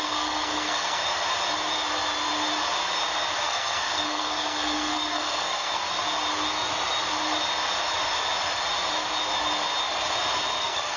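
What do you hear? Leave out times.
Belt sander running steadily under load, stripping many old coats of finish off timber deck boards: a steady high whine over a hiss.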